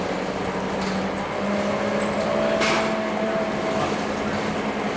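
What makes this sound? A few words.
bus engine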